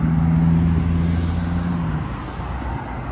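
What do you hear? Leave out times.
Steady city road traffic.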